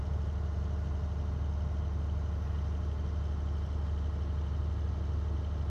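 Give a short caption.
Engine of a gas well rig running at a steady speed: a deep, even drone that does not change.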